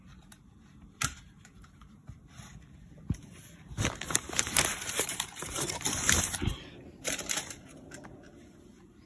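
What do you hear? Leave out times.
Plastic tortilla-wrap bag crinkling and rustling in short bursts as the tortillas are handled, with scattered light clicks and taps.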